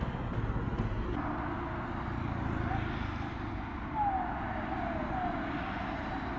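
Steady road-traffic and engine noise at a roadside stop, with a few short falling chirps in the middle.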